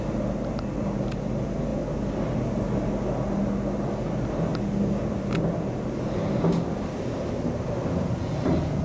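1972 KONE ASEA Graham inclined elevator running, heard from inside the cabin: a steady drive hum with a scattering of light clicks and rattles, the loudest about six seconds in.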